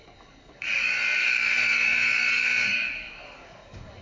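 Basketball scoreboard buzzer sounding one long, loud, high-pitched blast of about two seconds as the game clock runs out, marking the end of the fourth quarter and the game.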